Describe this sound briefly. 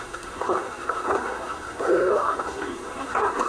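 People talking, the voices thin and muffled, played back from a VHS tape through a TV speaker.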